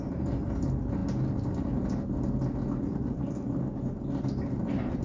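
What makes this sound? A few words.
draining coolant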